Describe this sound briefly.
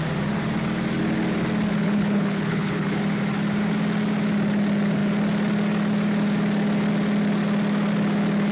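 North American T-6 Harvard's nine-cylinder Pratt & Whitney R-1340 radial engine and propeller, heard from inside the cockpit in flight.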